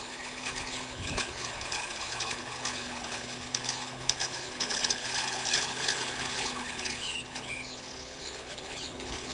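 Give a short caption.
Gas-fired live-steam garden-railway locomotive, a modified Mamod 0-4-2 tender engine, running around an oval of track: a steady, rapid mechanical clicking and rattling from its exhaust beats and its wheels on the rails.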